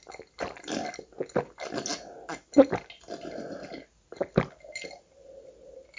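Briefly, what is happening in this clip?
Close-miked chewing and crunching of a fried chicken nugget.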